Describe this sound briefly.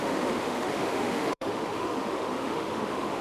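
A swollen river running fast, a steady rush of water.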